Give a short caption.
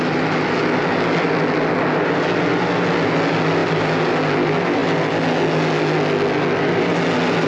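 A field of NASCAR Cup Series stock cars lapping the oval, their pushrod V8 engines running loud.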